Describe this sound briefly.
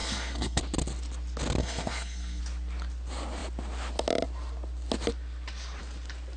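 Scattered clicks and rustling at a computer desk over a steady low hum.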